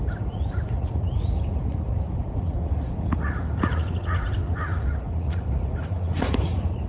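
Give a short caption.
A tennis ball bouncing on a hard court: a few scattered knocks.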